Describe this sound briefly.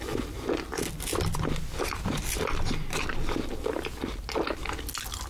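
A person biting and chewing crunchy fried food close to the microphone: a dense run of sharp crunches.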